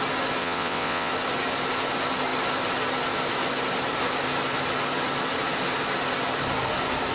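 FEMCO HL-35 slant-bed CNC lathe running, its spindle turning a nylon part while a turret tool cuts it without coolant: a steady machine hum with a few constant tones over an even hiss.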